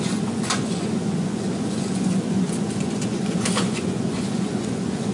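Scissors snipping through paper, cutting out a drawn figure: faint scattered snips, with a sharper one about half a second in and two close together near the end.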